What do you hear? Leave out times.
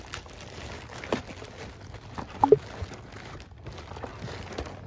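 Plastic courier mailer bag crinkling and rustling as hands open it and pull a cardboard product box out, with a few sharper crackles.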